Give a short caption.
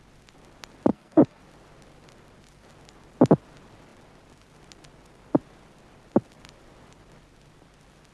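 Defensive electric discharges of an electric catfish (Malapterurus electricus), picked up as bioelectric signals and played back as sound. They come as irregular sharp clicks and pops, some in quick pairs, with two longer crackling bursts, over a steady hiss.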